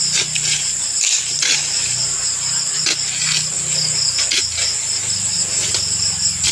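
A long iron digging bar jabbed down into the soil at the bottom of a hole, a sharp strike roughly every second, irregularly spaced, over the steady high chirring of crickets.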